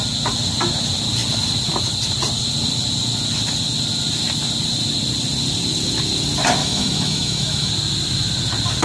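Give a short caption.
Steady high-pitched insect chirring, with metal clanks as a long metal pipe is worked as a lever against metal.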